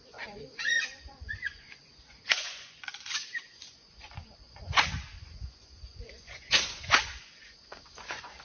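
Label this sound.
bamboo knocking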